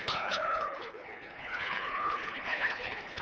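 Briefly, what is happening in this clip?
Indistinct voices calling out over hurried footsteps on a hard floor, with a general hubbub.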